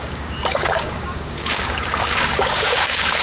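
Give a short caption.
Water sloshing as a plastic colander is swished through shallow muddy water in a few short splashes.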